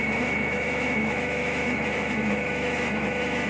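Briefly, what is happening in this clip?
Hydraulic drum press running: its 5000-watt electric motor and hydraulic pump give a steady machine drone with a high, even whine.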